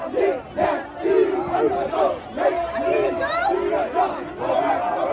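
A group of men shouting and chanting in short, rhythmic calls, about two a second, amid a surrounding crowd. There is a brief rising high-pitched call about three seconds in.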